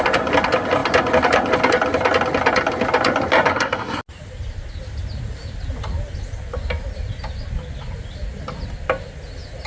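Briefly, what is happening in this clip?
Hand work on a walking tractor's engine.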